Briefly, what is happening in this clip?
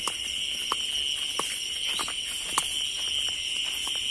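Night insects, likely crickets, trilling in a steady, continuous high-pitched chorus. Scattered short clicks and ticks are heard over it.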